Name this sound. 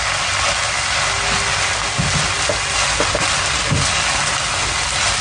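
frying pan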